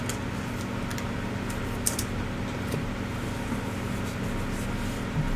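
Bowman's Best chromium baseball cards being flipped through by hand: scattered soft clicks and slides of card against card, over a steady low hum.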